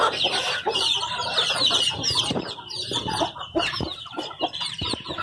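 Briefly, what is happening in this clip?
A flock of native chickens clucking as they feed, over constant high-pitched peeping that sounds like chicks.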